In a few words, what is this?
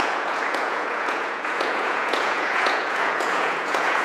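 applause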